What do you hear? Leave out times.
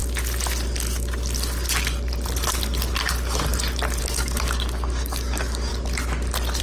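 Gloved hand squeezing and mashing soaked tamarind pulp in a plastic colander, irregular wet squelches and squishes as the pulp is rubbed off the seeds, over a steady low hum.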